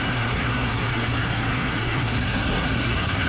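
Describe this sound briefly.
Motorcycle engine running steadily as the bike rides along, under a constant rush of road and wind noise.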